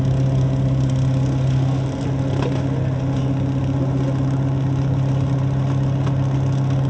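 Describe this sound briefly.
Tractor engine running steadily under load, driving a Berti TA/M side-mounted flail mulcher whose rotor shreds roadside grass and weeds.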